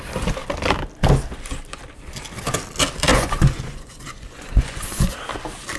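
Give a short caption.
Cardboard shipping box being handled and opened on a table: knocks and scrapes as it is turned over and set down, the packing tape slit with a blade, and the flaps pulled open. Irregular.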